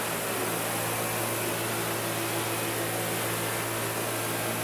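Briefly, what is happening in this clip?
Two large radio-controlled Vario CH-47 Chinook scale model helicopters flying, with the steady drone of their tandem rotors and drive under a strong high hiss.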